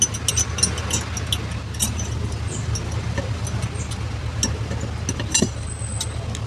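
Small metallic clicks and taps as a Bosch alternator's copper-wound stator is fitted by hand into its aluminium end housing, with one sharper click about five and a half seconds in. A steady low hum runs underneath.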